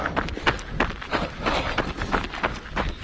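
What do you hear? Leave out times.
A runner's footsteps crunching on a gravel path at a steady running pace, each stride a short scuff of shoe on loose gravel.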